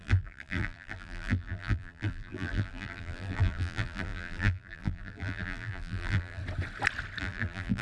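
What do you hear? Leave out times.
Plastic whitewater kayak paddled through river rapids: water rushing against the hull and paddle blades splashing in and out with each stroke, heard muffled through a bow-mounted action camera's housing.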